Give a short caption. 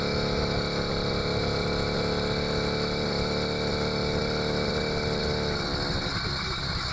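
80cc two-stroke bicycle engine kit running while riding, a steady buzz at cruising revs.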